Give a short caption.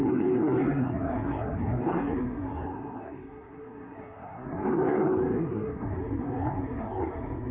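RAF Eurofighter Typhoon's twin EJ200 jet engines passing low overhead.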